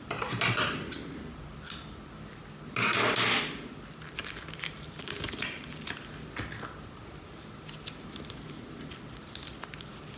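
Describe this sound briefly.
Plastic wrapper of a clay packet crinkling and being torn open: scattered small crackles.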